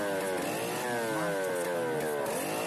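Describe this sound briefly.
Stihl 070 chainsaw's large single-cylinder two-stroke engine, on a test run with a freshly adjusted carburetor.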